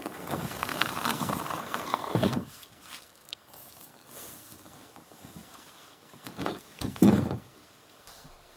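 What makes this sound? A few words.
canoe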